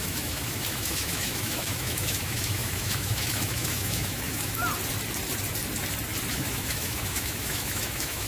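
Steady rain falling on a wet street: an even hiss with scattered drop ticks.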